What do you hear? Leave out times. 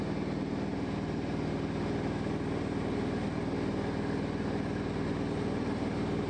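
1976 Sidewinder jet boat's 455 Oldsmobile V8 running hard at speed, with water and wind noise.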